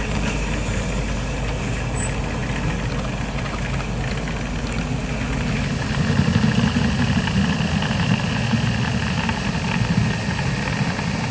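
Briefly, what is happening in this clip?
Model locomotive running sounds: a steady mechanical running noise as a model steam locomotive comes tender-first along the track.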